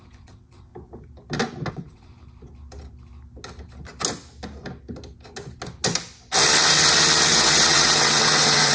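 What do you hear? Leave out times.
Cordless ratchet driving a 10 mm nut back onto its stud with a deep socket.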